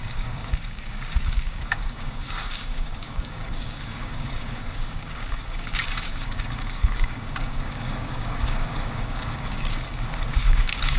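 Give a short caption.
Mountain bike riding fast down a dirt forest trail: tyres rolling over packed dirt and dry leaves and the bike rattling over bumps, with a few sharp clacks as it hits roots and ruts. Wind rumbles on the bike-mounted camera's microphone.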